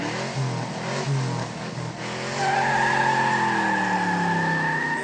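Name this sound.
car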